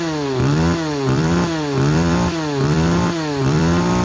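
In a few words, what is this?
brushcutter engine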